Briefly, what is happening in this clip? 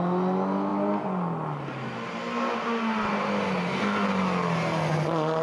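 Rally car engine revving hard, its pitch repeatedly rising and dropping with throttle and gear changes as the car works through a tyre slalom.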